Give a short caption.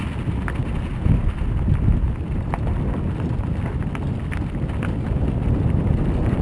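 Mountain bike riding noise picked up by an action camera.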